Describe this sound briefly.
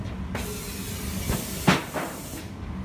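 Plastic injection moulding machine running with a steady hum as the water jug mould opens for automatic demoulding.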